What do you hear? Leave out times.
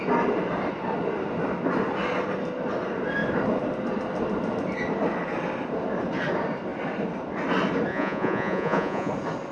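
Cabin of a Shinetsu Line electric commuter train running at speed: a steady rumble with irregular clicks from the wheels over rail joints.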